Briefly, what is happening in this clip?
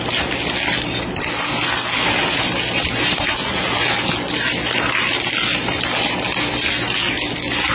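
Spoon stirring a thick, wet suet mixture of peanut butter, nuts and birdseed in a stainless-steel bowl: continuous squelching and scraping, with the spoon knocking against the bowl now and then.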